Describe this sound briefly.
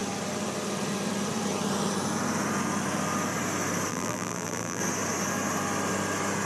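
John Deere skidder's diesel engine running as the machine drives up and passes close by, growing steadily louder.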